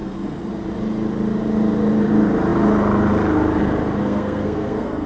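An engine's steady hum that grows louder to a peak about two and a half seconds in and then fades, as a vehicle going past does.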